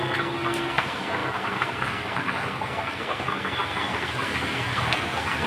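Spinach and vegetable curry boiling in a metal kadai: a steady, busy bubbling and popping of the simmering gravy.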